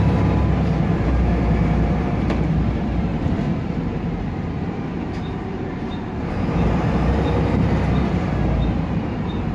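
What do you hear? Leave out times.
Volvo B7RLE single-deck bus with a rear-mounted six-cylinder diesel, heard from inside the passenger cabin, pulling away and easing off several times: the engine note climbs and falls with each speed-up and slow-down.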